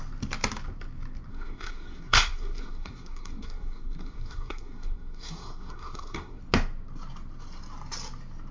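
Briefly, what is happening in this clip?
Hands unpacking a box of trading cards: cardboard and plastic wrapping tearing and rustling, with many short clicks and taps as cards and hard card cases are picked up and set down, some in quick clusters.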